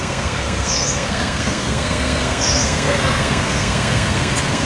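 Forest ambience: a high, thin chirp repeated a little more than once a second, alternating a short flat note with a longer dipping one, over a low steady rumble.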